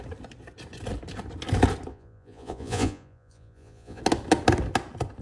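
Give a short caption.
A prairie dog gnawing and clawing at a cardboard box, shredding it: rapid runs of tearing, scraping and crunching in bursts, with brief pauses between them.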